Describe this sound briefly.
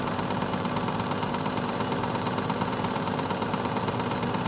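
Film projector running: a steady mechanical whir with a fast, even clatter.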